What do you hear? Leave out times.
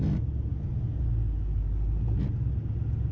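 Ford F450 Super Duty's Power Stroke diesel engine, heard from inside the cab, running steadily at low speed.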